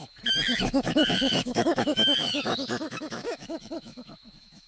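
Agitated chimpanzees calling: a rapid run of hooting calls rising into shrill screams, starting about half a second in and fading out over the last couple of seconds.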